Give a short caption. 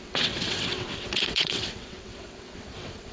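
Pencil scratching on sketchbook paper in short, irregular strokes.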